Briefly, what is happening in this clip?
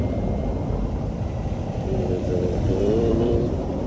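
Steady low rumble throughout.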